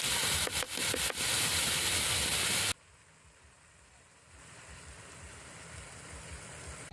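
Minced snake meat with lemongrass and chilies sizzling as it is stir-fried in a wok, with a few quick clicks of the wooden spatula against the pan about half a second in. The sizzle cuts off suddenly a little under halfway through, and only a faint hiss slowly comes back.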